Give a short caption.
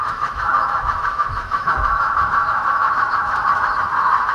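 Soundtraxx Tsunami DCC sound decoder in an HO-scale brass N&W K1 steam locomotive, playing through the model's small onboard speaker.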